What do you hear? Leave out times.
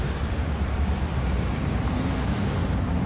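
Steady city traffic rumble.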